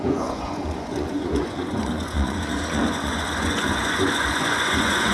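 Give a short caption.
Homemade fidget-spinner pulse motor starting up: the spinner, driven by magnets passing a coil switched by a Hall-effect sensor, spins with a fast mechanical clicking rattle that grows steadily louder as it gathers speed, with a faint steady whine above it.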